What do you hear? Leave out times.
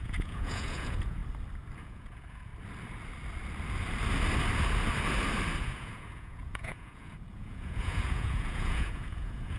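Wind rushing over the camera microphone of a paraglider in flight.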